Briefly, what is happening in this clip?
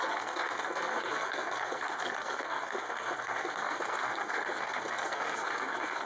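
Audience applauding loudly: a dense, steady patter of many hands clapping at once.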